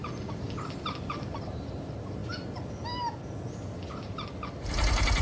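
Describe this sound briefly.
Small birds chirping in short, separate calls over a quiet outdoor background.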